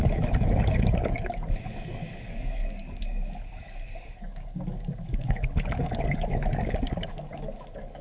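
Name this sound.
underwater bubbles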